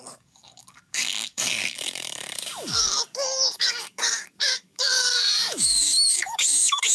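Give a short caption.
A boy making silly vocal noises.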